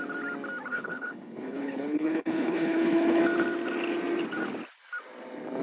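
Vehicle engine running on the move, its pitch rising about one and a half seconds in and then holding steady.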